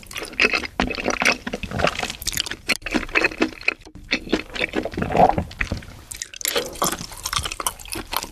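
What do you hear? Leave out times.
Close-miked chewing of rosé tteokbokki rice cakes and glass noodles in creamy sauce. It comes as runs of wet, sticky mouth clicks and smacks with a few short pauses.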